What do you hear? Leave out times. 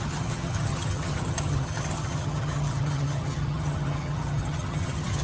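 Wire shopping cart rolling across parking-lot asphalt: a steady low rattle from its wheels and basket.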